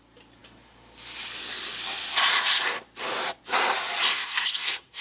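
Coarse sandpaper rubbing on the paper edge of an antique Rola speaker cone, grinding off old glue: a rasping hand-sanding noise that starts about a second in and runs in a few long strokes with brief breaks between them.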